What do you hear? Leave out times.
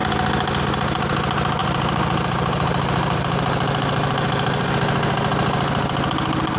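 Mini palm-oil screw press running, its drive motor and pressing screw making a loud, steady mechanical noise.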